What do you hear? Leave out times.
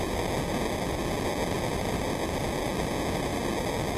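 Steady, loud, even rushing noise from a camera recording underwater inside its housing, with no breaks or bubble bursts.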